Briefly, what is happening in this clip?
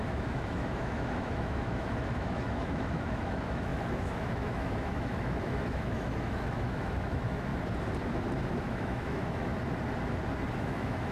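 MBTA Red Line 01800-series subway car running along open track, heard from inside the car: a steady, unbroken running noise of steel wheels on rail.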